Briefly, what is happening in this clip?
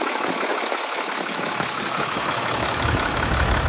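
International DT466 7.6-litre inline-six turbodiesel idling steadily, heard up close in the open engine bay.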